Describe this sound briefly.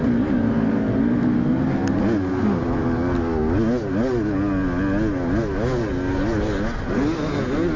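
Dirt bike engine under a rider at speed, revving up and down over and over as the throttle opens and closes through the gears.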